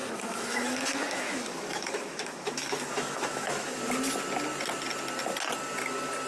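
Hand tools on a car alternator being reassembled: a screwdriver scraping and clicking against the alternator's metal housing and parts, with a sharp metallic knock about five seconds in.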